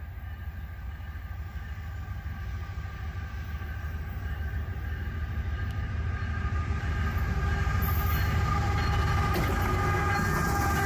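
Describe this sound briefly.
Diesel freight train approaching with its horn sounding a chord.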